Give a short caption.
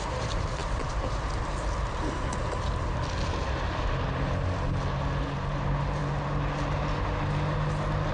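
Wind rumbling on the microphone outdoors.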